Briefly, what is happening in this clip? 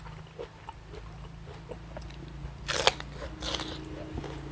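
Close-up chewing and crunching of crisp food: crunchy sai tan pork offal and raw vegetables, with small wet mouth clicks throughout.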